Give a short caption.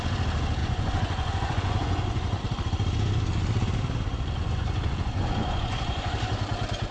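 Motorcycle running under way, a steady low engine note with irregular clattering and buffeting over it.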